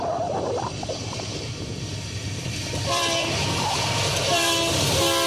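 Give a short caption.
Union Pacific GE AC44CW diesel locomotive's multi-note air horn sounding three blasts for the grade crossing, the last the longest, over the rising rumble of the approaching train.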